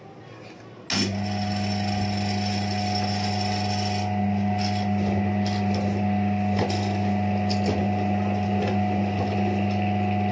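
A switch clicks about a second in and the homemade drill press's electric motor starts, then runs steadily with a mains hum and a faint higher whine.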